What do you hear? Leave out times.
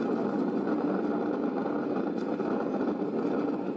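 Motorboat engine running steadily, heard from on board as a constant, unbroken hum.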